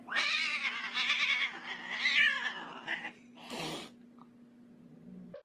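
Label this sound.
cat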